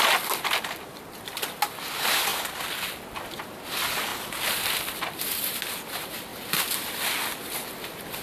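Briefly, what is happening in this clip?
Dry dead grass rustling and crunching as handfuls are pulled up and gathered, with several short sharp crackles of stems snapping.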